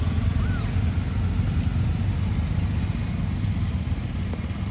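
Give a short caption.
Steady low rumble, even throughout.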